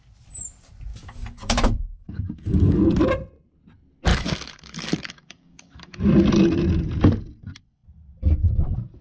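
Wooden kitchen cabinet doors opened and shut, with things knocked and shifted about inside, in about five short bouts of knocking and rattling.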